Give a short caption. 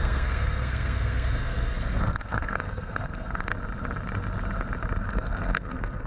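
Quicksilver Sport 2S ultralight's two-stroke engine and pusher propeller running steadily as the aircraft rolls along a dirt strip.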